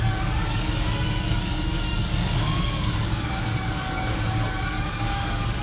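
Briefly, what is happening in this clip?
Electric motor and propeller of a small foam RC airplane whining in flight, its pitch slowly rising and falling as the throttle changes while the plane hovers and manoeuvres, with a steady low hum underneath.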